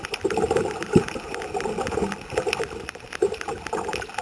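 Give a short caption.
Underwater sound on a diving camera: a continuous crackle of many small clicks with gurgling water and a faint steady hum.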